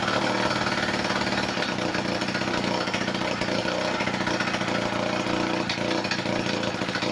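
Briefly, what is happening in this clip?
Pionjär petrol rock drill's two-stroke engine running steadily and hammering its chisel into a concrete slab. The machine is running again after 20 years standing unused.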